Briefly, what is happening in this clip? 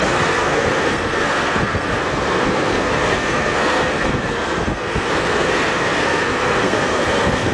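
Long freight train of covered hopper wagons rolling past close by, its wheels running on the rails.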